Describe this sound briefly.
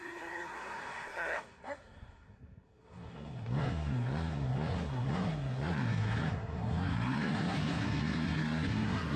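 Sport ATV engines at full throttle on a hillclimb, revving up and down as the quads launch and climb loose dirt.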